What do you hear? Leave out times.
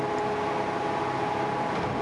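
Overhead drystack boat-stacker crane travelling with a boat in its cradle: a steady mechanical hum of its drive.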